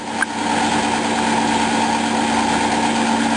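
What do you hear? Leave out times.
Polar Westa-85 front-loading washing machine running a wash, its drum motor giving a steady hum.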